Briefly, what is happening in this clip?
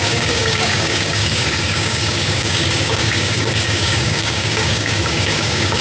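Chicken pieces frying with garlic-ginger paste in a pot: a steady sizzle with scattered crackles and pops.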